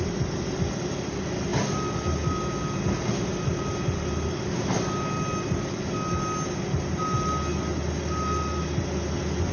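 Skid steer's diesel engine running while its backup alarm beeps steadily, about once a second, as it reverses away from the dump truck. Two sharp knocks sound, one about one and a half seconds in and one near the middle, when the loader starts its beeping and while it works at the truck.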